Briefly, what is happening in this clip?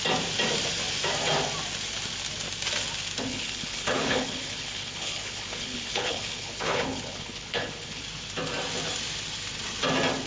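Meat sizzling on a hot gas grill's grate with a steady hiss.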